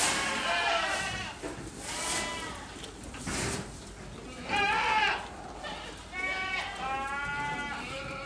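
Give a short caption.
A flock of Aradi goats bleating over and over, many short, quavering calls overlapping.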